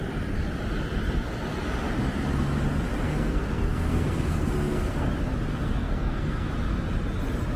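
Town street ambience: traffic running by with a steady low rumble.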